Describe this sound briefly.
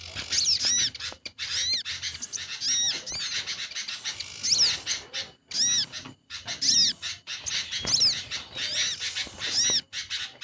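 Bird-lure recording of small garden songbirds (sooty-headed bulbul, olive-backed sunbird, prinia and others) calling over one another.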